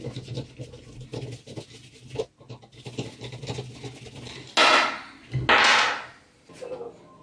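Small metal clicks and scraping as a hex bit in a screwdriver turns a screw on the cast-iron grinder's tool rest, then two short loud hissing sprays about four and a half and five and a half seconds in.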